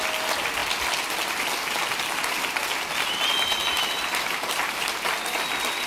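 Large audience applauding steadily, dense clapping with a couple of high whistles about halfway through and near the end.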